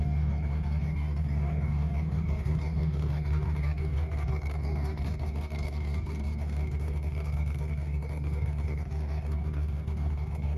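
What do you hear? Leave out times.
Twin-turbo LS V8 of a Funco FD9 sand car idling steadily, a deep even rumble with no revs.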